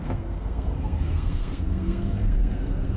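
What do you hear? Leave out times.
Vehicle engine running and tyres hissing on wet pavement, heard from inside the cab as it pulls out onto the road and picks up speed, growing gradually louder.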